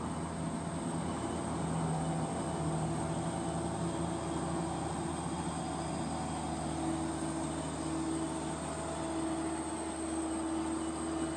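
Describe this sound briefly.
Diesel engine of a loaded Mitsubishi Fuso Canter dump truck pulling hard up a slope.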